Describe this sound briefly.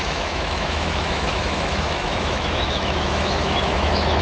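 Steady outdoor rushing noise with a low hum underneath, the kind made by wind or running water.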